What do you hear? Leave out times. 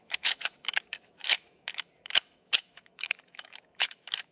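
Steady high insect buzz.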